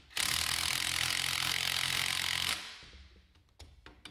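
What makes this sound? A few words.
impact wrench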